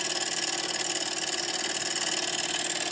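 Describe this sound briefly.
Miniature Stirling engine running steadily at speed, heated by an oxyhydrogen (HHO) gas flame and driving a small DC motor as a generator; an even whirring hum with a steady tone.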